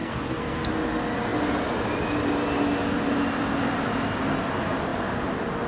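Roadside traffic: steady noise of passing cars, with a faint engine hum.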